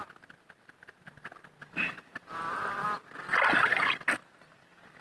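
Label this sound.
man groaning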